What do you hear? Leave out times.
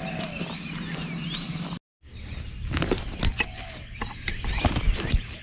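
Rural roadside ambience with a steady high-pitched insect trill.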